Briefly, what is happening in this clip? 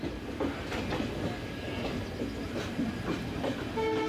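Two passenger trains running side by side on parallel tracks: steady running rumble and wheels clattering over rail joints, with a few sharp knocks.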